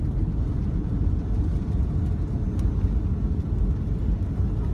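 Jet airliner's engines and wheels heard inside the cabin during the landing roll on the runway: a loud, steady low rumble.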